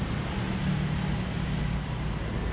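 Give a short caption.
A motorcycle engine running steadily at idle, loud, with a rushing noise over it.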